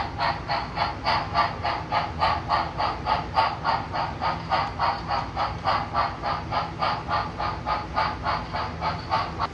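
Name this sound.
model locomotive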